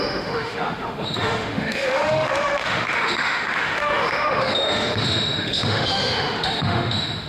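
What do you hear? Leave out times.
Basketball being dribbled on a hardwood gym floor, with sneakers squeaking and players' voices calling out, all echoing in the large hall.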